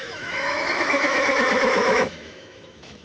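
A horse whinnying loudly: one long call lasting nearly three seconds that ends abruptly.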